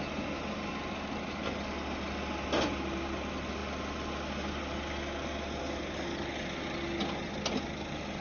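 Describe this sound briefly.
Diesel engines of a Doosan DX140W wheeled excavator and a farm tractor running steadily while the excavator loads soil into the tractor's trolley, with a few sharp knocks.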